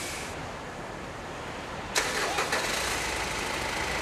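Mitsubishi 4M41 3.2-litre turbodiesel in a Pajero Dakar starting up about two seconds in, catching at once and running on at idle.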